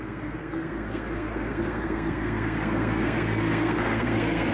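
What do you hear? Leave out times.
A car passes close by on the street.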